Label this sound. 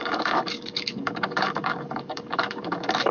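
chair assembly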